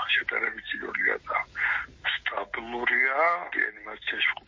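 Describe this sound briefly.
A man speaking Georgian over a telephone line, his voice thin and band-limited, talking without a break.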